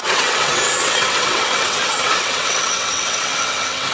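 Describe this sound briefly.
Electric train running over station points.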